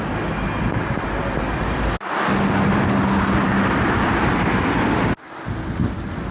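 Outdoor street ambience with traffic noise, cut abruptly twice. The louder middle stretch carries a steady engine hum from passing traffic.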